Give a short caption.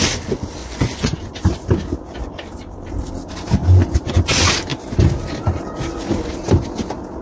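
Irregular knocks, clicks and rattles of gas grill parts being handled and fitted together during assembly.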